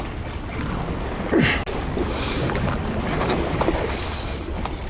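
Seawater washing and lapping against jetty rocks, with wind on the microphone. About a second in, a short, loud call slides steeply down in pitch.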